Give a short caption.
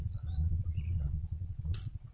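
Wind buffeting the microphone with an uneven low rumble, over faint scattered bird chirps.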